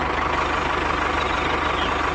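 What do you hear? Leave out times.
An engine running steadily at an even idle, unchanging throughout.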